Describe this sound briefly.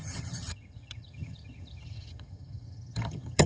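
Low wind rumble on the microphone with light scraping and rustling as a tent stake with a guy-line tensioner is worked in the ground. After a quieter pause come three or four sharp clicks as the hard plastic and metal stake gear is handled.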